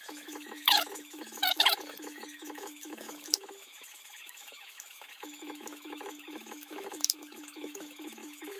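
Wet mouth sounds of a man working a mouthful of sunflower seeds, cracking the shells one at a time: rapid small wet clicks and ticks. Two short squeaks, falling in pitch, come about a second and two seconds in.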